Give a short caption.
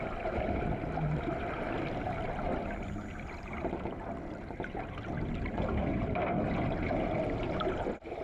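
Water sloshing and gurgling around an underwater camera, a steady churning noise.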